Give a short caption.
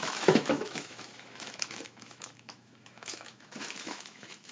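Clear plastic wrapping around a toy salon styling caddy crinkling irregularly as it is handled.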